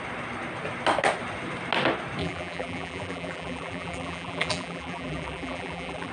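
Small hard clicks from handling chin-mount parts at a motorcycle helmet: a quick double click about a second in, another pair about a second later, and a lighter pair about four and a half seconds in, over a steady background hiss.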